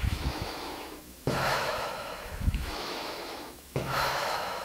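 A woman breathing hard during a brisk stepping workout: three long breaths, each starting sharply and fading, with a few dull low thumps.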